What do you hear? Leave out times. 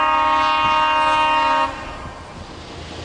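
A ČKD Class 770 (T669) diesel-electric locomotive hauling tank wagons sounds its horn in two long blasts. The diesel engine runs between them, growing louder as the train approaches.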